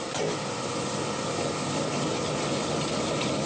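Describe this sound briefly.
Metallographic grinder-polisher running at the 9-micron diamond polishing stage, its turntable and sample-holder head spinning on the polishing disc with an even whirring and a faint steady hum.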